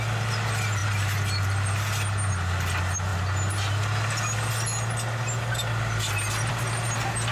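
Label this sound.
diesel engine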